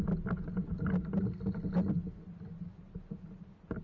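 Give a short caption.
Handling knocks and rattles carried through a plastic fishing kayak's hull, mixed with a hooked fish splashing at the surface as it is reeled in beside the boat.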